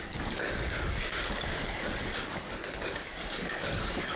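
Mountain bike descending a steep, loose dirt trail, heard close up: tyres rolling over the dirt and the bike rattling and knocking over bumps.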